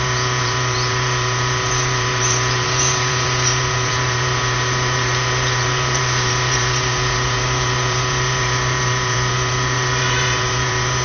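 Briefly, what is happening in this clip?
Steady electric hum, one low drone with several fainter steady tones above it, unchanging throughout.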